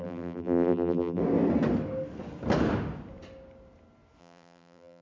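Tokyu 8500 series train's sliding doors closing: a loud noisy rush ending in a sharp thud about two and a half seconds in, then dying away.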